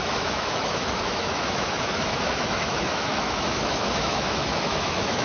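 Small waterfall on a stream, water falling and splashing steadily.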